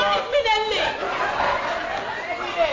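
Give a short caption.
Several people talking over one another.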